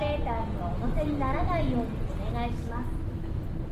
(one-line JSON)
{"title": "yokohama, queens square, moving staircase, announcement", "date": "2011-07-01 12:00:00", "description": "Entering the building from the subway level. A repeated automatic announcement at the moving staircases.\ninternational city scapes - topographic field recordings and social ambiences", "latitude": "35.46", "longitude": "139.63", "altitude": "26", "timezone": "Asia/Tokyo"}